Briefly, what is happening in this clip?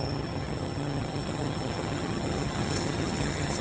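Road traffic noise: a steady rumble of passing cars.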